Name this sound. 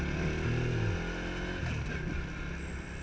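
motorcycle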